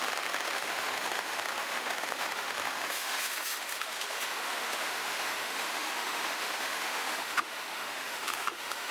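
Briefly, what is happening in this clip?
Heavy rain falling in a steady hiss.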